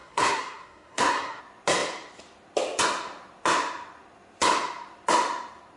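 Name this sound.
pickleball paddle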